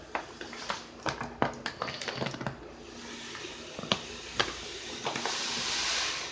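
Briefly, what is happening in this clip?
Granulated sugar pouring from a bag into a plastic container.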